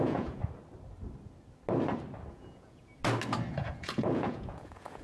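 Shotgun reports on an open range: three sharp blasts about a second and a half apart, the third the loudest, each fading out in a short echoing tail.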